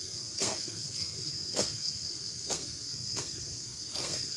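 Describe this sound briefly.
A steady, high cricket chorus.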